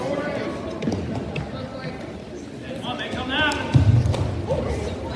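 Scattered spectator voices and calls in a school gym, with a sudden low thump about three and a half seconds in.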